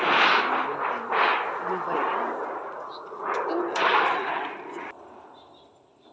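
A large, thin, shiny sheet flexing and wobbling as it is carried and held up, giving a rattling noise that swells and fades several times and stops about five seconds in.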